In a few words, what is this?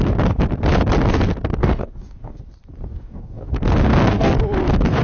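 wind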